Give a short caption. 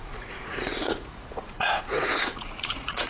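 A person eating ramen noodle soup: loud slurps of noodles and broth from a ladle, with chewing and scattered sharp clicks of a metal ladle and chopsticks against the pot and bowl.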